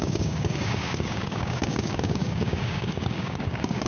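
Fireworks display with many shells bursting at once: a dense, continuous crackle of pops and bangs that never lets up.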